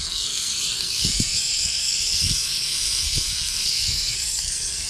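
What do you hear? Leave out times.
Aerosol spray adhesive hissing steadily out of a can onto fibreglass insulation.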